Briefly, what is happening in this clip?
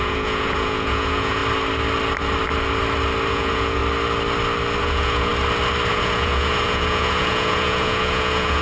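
Lambretta scooter's AF Rayspeed Rapido 225 two-stroke engine running at a steady cruise, its pitch rising and falling gently with the throttle, under a heavy rush of wind on the microphone.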